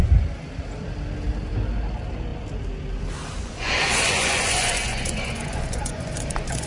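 Wind buffeting the microphone at the start, then from about four seconds in a hand digging into loose 8–12 mm Rosso Verona marble chippings and scooping up a handful, the stones rustling and clicking against each other.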